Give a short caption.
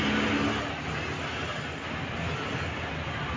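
Street traffic: a steady wash of passing road vehicles.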